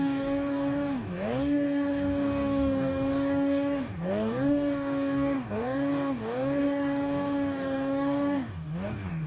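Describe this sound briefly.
Mountain snowmobile engine revving hard under load in deep powder, held high at around 7,000 to 8,400 rpm. The pitch dips briefly and climbs back up again and again, each time the throttle is eased and reapplied.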